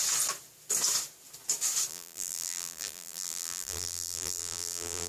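Bare hand tossing and rubbing spice-coated bitter gourd slices in a steel plate: soft, irregular rustling and patter of the slices against the metal, in short bursts with pauses. A low steady hum comes in about three and a half seconds in.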